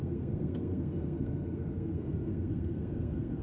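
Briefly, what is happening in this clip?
Steady in-flight cabin noise of an airliner heard from a window seat: a low, even roar of engines and rushing air, with a thin steady high tone above it.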